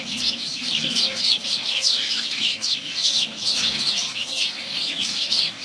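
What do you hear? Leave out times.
Many small birds chirping rapidly and continuously in a dense chorus.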